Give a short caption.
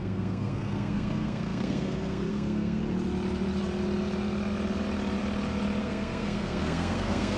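A vehicle engine running steadily while driving, its pitch wavering slightly up and down, with road and wind noise.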